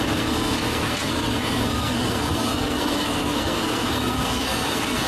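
A large engine running at a steady speed, a low, even mechanical drone from heavy lifting machinery.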